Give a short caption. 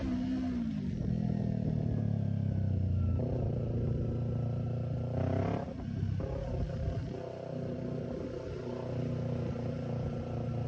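Yamaha YZF-R25's parallel-twin engine through an aftermarket Tiger exhaust, riding along: the revs climb and drop a few times, with steady running in between.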